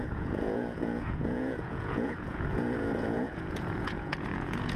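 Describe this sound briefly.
Dirt bike engine racing at high revs, its pitch rising and falling over and over as the throttle opens and closes and it shifts through the gears.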